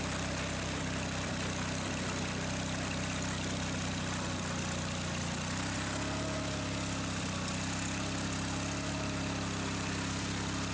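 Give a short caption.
Ford flathead V8 engine in a tractor idling steadily.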